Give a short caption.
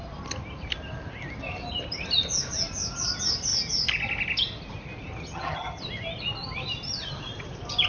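Birds chirping and singing, with quick trills and repeated short calls, over faint outdoor background noise and a few sharp clicks.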